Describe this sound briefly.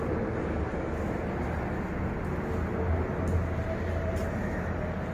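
A steady low rumbling noise with a faint humming tone in it, unchanging throughout.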